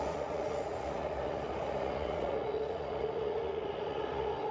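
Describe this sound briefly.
Wagonmash series 81 metro train (81-572.2/81-573.2 cars) running through the tunnel, heard from inside the car.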